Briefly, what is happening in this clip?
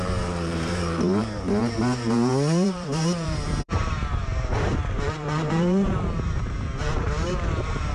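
Motorcycle engine revving up and down over and over.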